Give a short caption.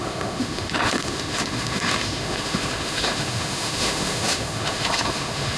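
Pot of soup bubbling and simmering.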